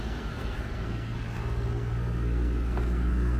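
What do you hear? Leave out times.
A car's engine close by.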